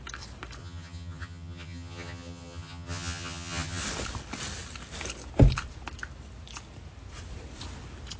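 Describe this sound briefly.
A Jindo-mix puppy chewing and crunching pieces of raw apple, a run of small crisp crunches.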